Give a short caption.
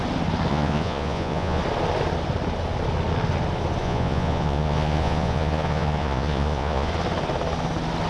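Two NH90 tactical transport helicopters hovering and flying low at close range: loud, steady rotor and engine noise with a deep, even rotor beat.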